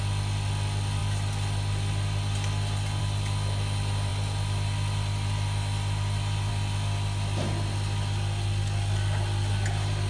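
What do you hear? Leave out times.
Automatic nylon cable tie machine running with a steady low electrical hum, with a few faint clicks from wires being handled.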